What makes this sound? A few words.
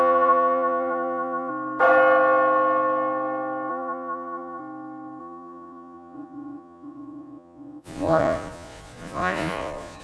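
church bell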